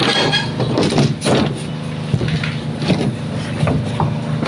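An engine running steadily, with irregular knocks of a hammer nailing studs onto wooden formwork.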